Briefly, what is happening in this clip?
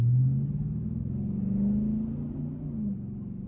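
Straight-piped 2021 Dodge Durango R/T's 5.7-litre HEMI V8, heard from inside the cabin. It idles with a steady low rumble.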